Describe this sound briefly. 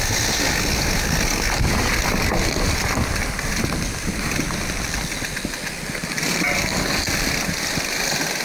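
Mountain bike riding downhill over a dirt trail covered in dry leaf litter.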